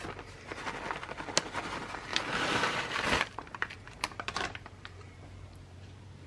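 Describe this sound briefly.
Plastic bag of shredded mozzarella crinkling as it is handled.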